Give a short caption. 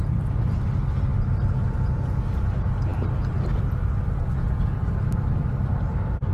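Fishing boat's engine running with a steady low rumble, with a few faint clicks over it.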